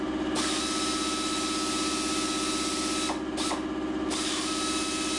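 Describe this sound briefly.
Pneumatic ratchet wrench running, spinning out the bolts of a Mitsubishi Fuso Canter four-speed automatic transmission's oil pan.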